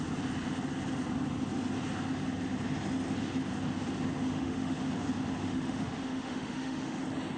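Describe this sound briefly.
A Claas Lexion 670 combine harvester running under load while cutting spring barley: a steady drone of engine and threshing machinery that grows gradually louder as it comes closer.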